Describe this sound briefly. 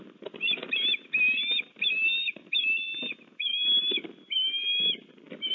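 Eastern (Australian) osprey calling.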